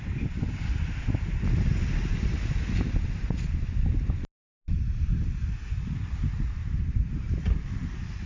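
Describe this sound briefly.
Small sea waves washing up on a sandy beach, heavily overlaid by wind buffeting the microphone with a gusty low rumble.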